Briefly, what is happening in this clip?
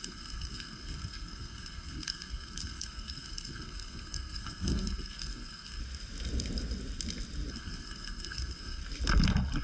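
Underwater sound through a diving camera.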